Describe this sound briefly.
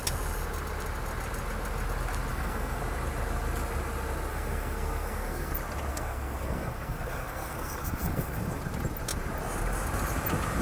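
Vehicle engine idling with a steady low hum.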